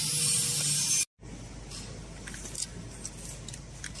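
A loud steady hiss over a low hum cuts off abruptly about a second in. After it, a quieter background carries light crinkles and clicks from plastic sachets filled with liquid being handled.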